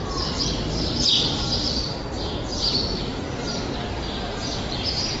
Rue de la Légion dHonneur, Saint-Denis, France - Intersection of R. Legion dhonneur and R. des Boucheries
This recording is one of a series of recording, mapping the changing soundscape around St Denis (Recorded with the on-board microphones of a Tascam DR-40).
25 May 2019, 11:30